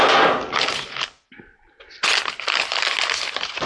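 A plastic parts bag and paper instruction sheets rustling and crinkling as they are handled, in two stretches with a short pause between.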